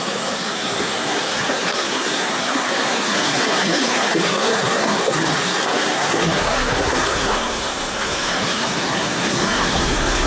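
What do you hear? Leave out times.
Shallow river water running and rippling over gravel riffles around the bow of a small paddled boat, a steady hiss of moving water.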